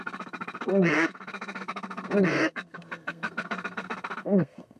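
Mallard duck call blown by a hunter: three loud, drawn-out quacks that fall in pitch, with a fast, even chatter of short clucks between them (a feed chuckle), working the ducks circling over the decoys. The calling stops shortly before the end.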